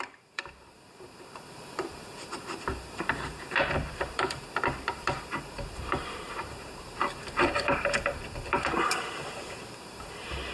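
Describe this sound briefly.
Irregular small clicks and light knocks, with brief rubbing, as a chainsaw carburetor and its intake parts are handled and fitted into the saw's housing.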